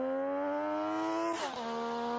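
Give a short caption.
Triumph Daytona 675's inline-three engine climbing steadily in revs under acceleration.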